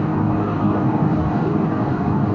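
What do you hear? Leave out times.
Can-Am Ryker Rally three-wheeler cruising at highway speed: a steady drone from its three-cylinder engine mixed with wind and road noise, unchanging throughout.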